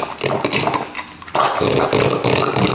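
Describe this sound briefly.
French bulldog licking and lapping at a pup cup of whipped cream.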